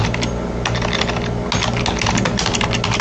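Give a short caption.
Typing on a computer keyboard.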